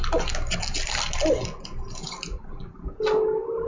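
Foil wrapper of a Contenders Draft Picks football card pack crinkling and tearing as it is ripped open, with the cards sliding out. It is a dense run of crackles and rustles that thins out after about two and a half seconds.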